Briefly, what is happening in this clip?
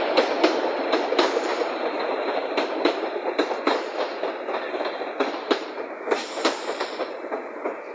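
A short blast from the train's horn.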